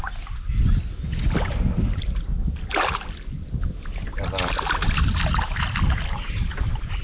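Wind rumbling on the microphone, with water splashing and sloshing several times, loudest about two and a half and about four and a half seconds in.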